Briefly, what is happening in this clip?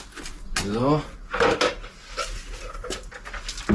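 Film-faced plywood panels being stood up and fitted together in a car's cargo area: repeated knocks, clatters and scrapes of wood on wood and on the floor, with a few short creaks.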